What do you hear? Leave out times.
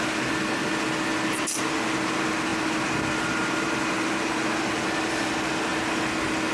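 Steady mechanical hum with a constant low tone over an even hiss.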